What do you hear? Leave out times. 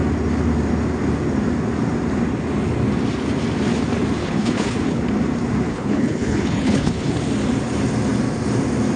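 A large truck engine running steadily with a deep, constant drone.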